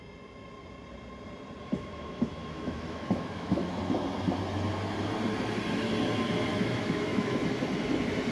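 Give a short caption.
ScotRail Class 385 electric multiple unit passing through the station. Its rumble and motor whine build as it approaches.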